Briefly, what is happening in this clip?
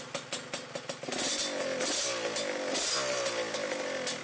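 Yamaha RX-King 135cc two-stroke single-cylinder engine running through a full stainless exhaust, with a quick, even popping beat at idle.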